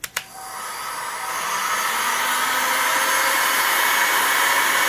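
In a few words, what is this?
heat gun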